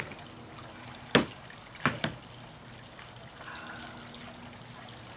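Smooth stones being lifted off a cardboard cover and set down on a wooden table: four sharp knocks, the second the loudest, the last two close together.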